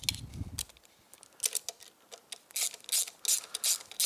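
Hand ratchet clicking in quick short strokes, about three or four a second from about one and a half seconds in, as mounting bolts are tightened down. A low handling rumble comes in the first second.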